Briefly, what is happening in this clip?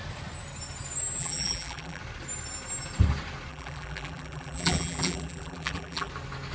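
Side-loading garbage truck at work.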